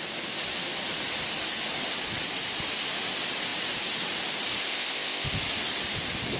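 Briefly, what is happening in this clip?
Waterfall: falling water rushing in a steady, even roar.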